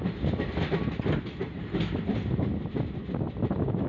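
Train running along the track, heard from a moving carriage: a steady loud rumble with the wheels clattering over the rails.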